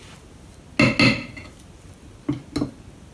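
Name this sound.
fork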